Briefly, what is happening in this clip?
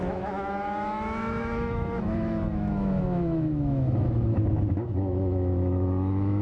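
Yamaha XJ6's four-cylinder engine heard from the rider's seat, revving up and down as it accelerates and is shifted through the gears. Its pitch climbs and drops several times.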